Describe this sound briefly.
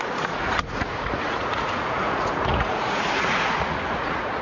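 Ice hockey play: a steady hiss of skates carving the ice, with a few sharp clacks of sticks and puck.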